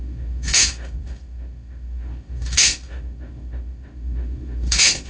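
Plier-style dog nail clippers snapping through a large dog's thick nails: three sharp clips about two seconds apart.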